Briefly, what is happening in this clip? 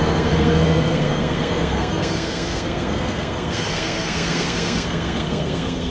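A Scania L94UB single-decker bus running, heard from inside the passenger saloon: a steady engine and drivetrain note with road noise.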